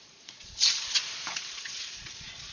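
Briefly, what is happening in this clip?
Hot oil sizzling in a steel kadai over a wood fire, coming in surges of hiss.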